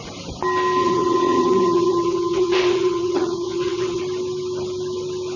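Metal singing bowl struck once with a wooden striker about half a second in, then ringing on with a steady low tone and a higher overtone that fade slowly.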